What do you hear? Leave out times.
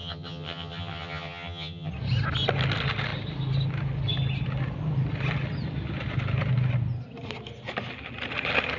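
Remote-control scale pickup truck driving over loose dirt: scratchy crackling of its tyres over soil and twigs.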